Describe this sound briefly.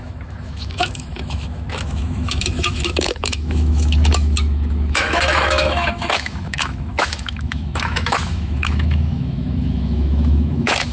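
Aluminum drink cans being stomped flat underfoot on asphalt: a long run of sharp crunches and clanks, often in quick clusters.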